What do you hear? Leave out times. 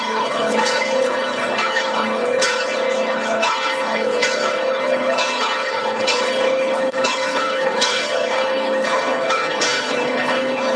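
Church bells ringing in a continuous peal, struck in a steady, even run with the tones ringing on between strokes.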